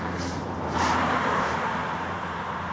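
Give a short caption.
Road traffic on a dual carriageway: a steady wash of car tyre and engine noise that swells and fades as vehicles pass.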